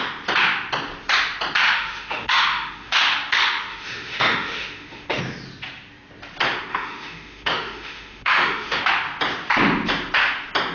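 Table tennis rally: the ball clicking sharply off paddles and table about twice a second, with a short break about five seconds in.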